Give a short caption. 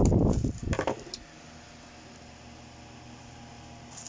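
Plastic courier pouch crinkling and rustling as it is handled and pulled open by hand.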